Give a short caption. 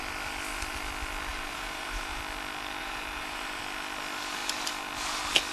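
A steady hum made of several held tones over a low rumble.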